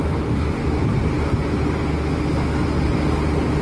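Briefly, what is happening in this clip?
Intercity bus diesel engine running at low speed as the bus pulls away, a steady low drone.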